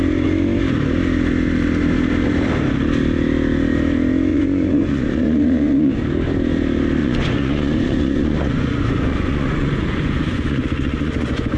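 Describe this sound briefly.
KTM 350 EXC-F single-cylinder four-stroke enduro motorcycle engine running under load, its pitch rising and falling with the throttle.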